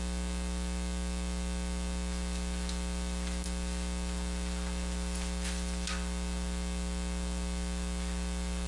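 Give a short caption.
Steady electrical mains hum with faint static.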